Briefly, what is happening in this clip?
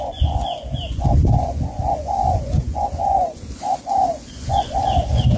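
Spotted doves cooing in a long run of short, rapidly repeated low coos.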